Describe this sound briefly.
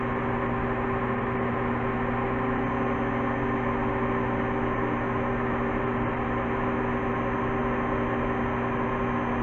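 Household vacuum cleaner running steadily, its airflow spinning the two blade rows of a 3D-printed propfan engine model: an even hum with several held tones.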